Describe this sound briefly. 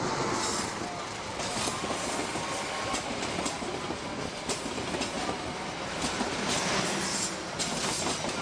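Diesel-hauled passenger train passing close by.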